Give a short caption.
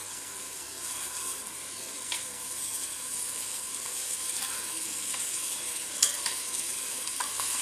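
Chicken pieces sizzling in a stainless steel pot as they fry in the juices they have started to release, stirred with a wooden spatula that knocks and scrapes against the pot in several sharp clicks over a steady hiss.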